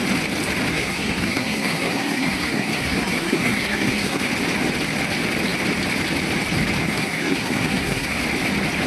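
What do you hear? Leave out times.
Steady, unbroken rush of heavy rain falling on a flooded street and its floodwater.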